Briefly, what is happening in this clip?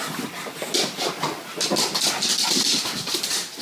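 Shar-pei puppies play-fighting.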